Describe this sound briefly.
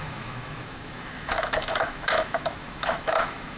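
Computer keyboard being typed on: sharp key clicks in short, irregular runs.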